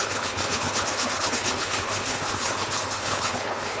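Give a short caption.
Peeled Japanese mountain yam (yamaimo) being grated on a plastic grater.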